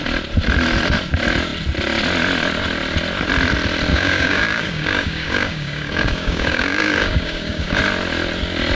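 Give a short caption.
Kawasaki KX450F's four-stroke single-cylinder dirt-bike engine running on a rough climb, its pitch rising and falling as the throttle is worked, with frequent knocks and clatter from stones and the bike's chassis over the rocks.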